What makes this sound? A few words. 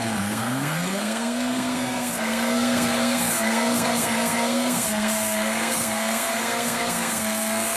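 car engine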